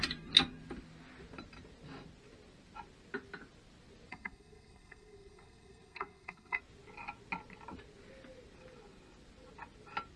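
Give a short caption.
Hydraulic shop press being pumped by its hand lever to bring the ram down.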